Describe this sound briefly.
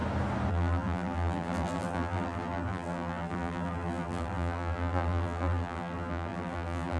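Steady street traffic noise with vehicle engines running and a low hum, plus a few faint clicks.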